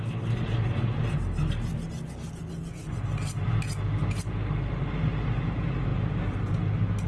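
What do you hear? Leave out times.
Steel blades being scraped against each other to sharpen them, in scattered rasping strokes. A tractor engine drones steadily underneath.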